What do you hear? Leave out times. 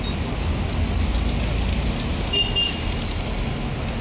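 City bus engine running as the bus pulls slowly past close by: a steady low rumble over street traffic noise.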